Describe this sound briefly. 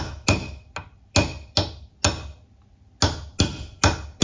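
Sharp metallic clicks and taps as a steel screwdriver tip prods and pries at the greasy gears of an old hand-cranked drill.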